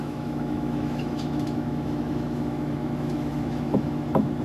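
A steady low mechanical hum, made of several fixed tones, with two light clicks about four seconds in.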